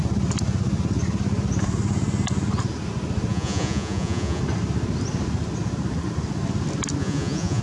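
A steady low engine rumble with a fine, regular flutter that eases a little about two and a half seconds in, with a few short, high bird chirps and clicks over it.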